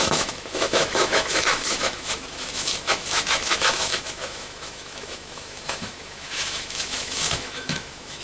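Table knife sawing through the crisp crust of a bread roll, a dense run of rasping, crackling strokes for about four seconds, then a few softer, spaced cuts as the knife goes through the soft crumb.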